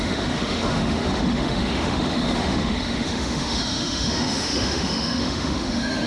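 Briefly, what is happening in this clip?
London Underground S7 Stock trains.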